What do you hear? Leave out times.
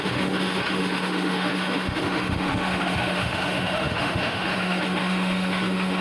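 Floway electric mixer grinder running at full speed, a steady loud whirring hum, as it dry-grinds fennel and coriander seeds to powder with no water added.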